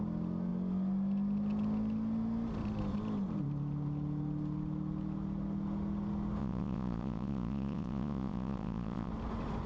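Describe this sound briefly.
Subaru-engined VW Beetle at full throttle on a drag run, heard from inside the car.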